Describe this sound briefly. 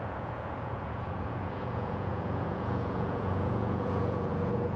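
Steady rush of highway traffic.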